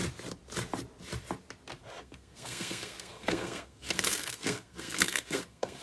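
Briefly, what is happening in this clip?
Slime being squeezed, pressed and stretched by hand, giving sticky pops, snaps and crackles.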